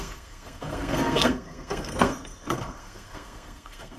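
Handling noise: a rubbing, scraping sound swells about a second in, followed by a few sharp clicks and knocks as objects are picked up and set down.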